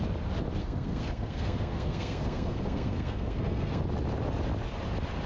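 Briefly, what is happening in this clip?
Strong wind buffeting the microphone on a moving ferry's deck, a steady low rumble with gusty hiss on top.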